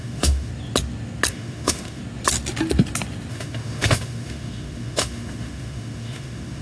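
A stick of wood being split with a bushcraft knife: six sharp wooden knocks about two a second, then a brief clatter and two fainter knocks.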